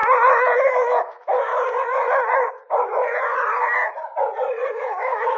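Dog howling: four long calls, each about a second and a half, wavering in pitch, with short breaks between.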